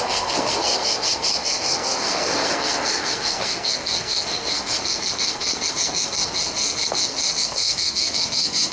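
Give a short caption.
A steady chorus of insects chirring in rapid pulses, high in pitch, with a few faint footsteps on a stony forest path.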